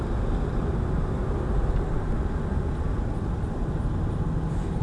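Steady low rushing background noise with no distinct events.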